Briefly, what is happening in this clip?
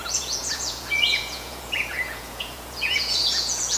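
Several small birds singing and calling: clusters of short, high chirps and trills with brief pauses between them, over a faint outdoor background.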